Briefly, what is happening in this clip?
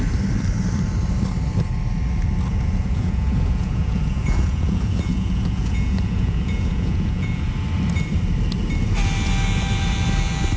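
Steady rumble of a model train running along its track, picked up by a camera riding on the train.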